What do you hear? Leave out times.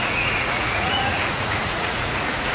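Audience applauding, an even, steady clapping.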